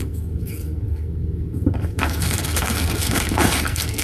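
Clear plastic bag crinkling as a handheld radio is lifted out of its cardboard box in the bag, starting about one and a half seconds in, with one sharper crackle partway through.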